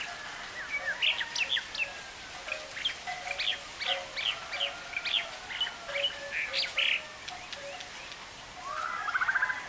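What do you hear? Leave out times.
Several birds faintly calling and singing together.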